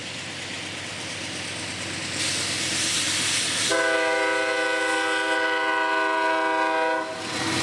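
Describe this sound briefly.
A freight locomotive's horn sounds the grade-crossing signal as the train passes close by: two long blasts, a short one.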